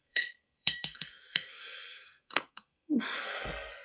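A spoon clinking against a ceramic mug while stirring tea: several sharp clinks with a short ringing tone in the first two seconds, then a few lighter taps. Near the end there is a breathy sigh lasting about a second.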